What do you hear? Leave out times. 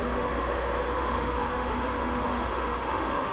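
Heavy truck diesel engine idling steadily, a constant low hum.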